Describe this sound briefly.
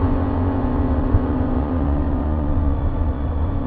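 Honda C70's 72 cc four-stroke single running through an aftermarket banana-style exhaust while riding at a steady cruise, with wind on the microphone.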